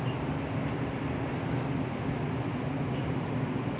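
Steady rain falling on wet paving and puddles, an even hiss with a low steady hum underneath.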